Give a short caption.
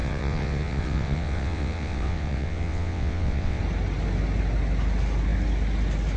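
Semi-truck diesel engine idling with a steady low rumble.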